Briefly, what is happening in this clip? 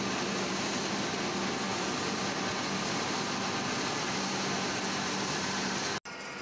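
Wood pellet production machinery running steadily: loud, even mechanical noise with several steady tones.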